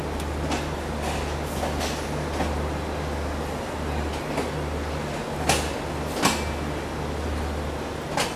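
Passenger train of LHB coaches pulling slowly out of the station: a steady low rumble of the moving train, with a few sharp clicks and knocks from the running gear, the clearest about five and a half seconds in and near the end.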